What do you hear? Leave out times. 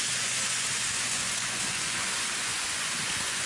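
N gauge model trains running on the layout: a steady hissing whir of wheels on track with a low motor hum.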